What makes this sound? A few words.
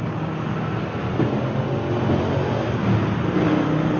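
traffic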